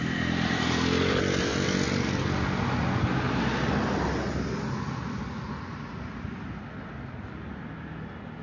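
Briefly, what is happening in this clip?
A road vehicle driving past.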